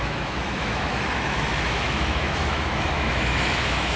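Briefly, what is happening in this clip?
Steady street traffic with city buses driving past.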